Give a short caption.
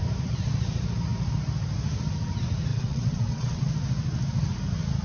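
A steady low rumble of background noise, with an even high hiss above it and a few faint brief sounds.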